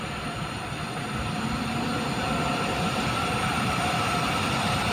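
Siemens EU44 'Husarz' electric locomotive hauling an EIC express passenger train on approach, the rumble of the train on the rails growing steadily louder as it nears.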